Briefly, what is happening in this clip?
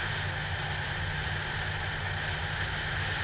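Steady rush of wind noise on a hood-mounted action camera inside its protective cover as a Ford Mustang drives along, over the low hum of the car's engine.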